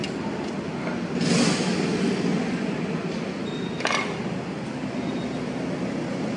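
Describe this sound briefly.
A machete blade knocks several times in quick succession on a big fish lying on a market counter, and later there is a single ringing metal clank.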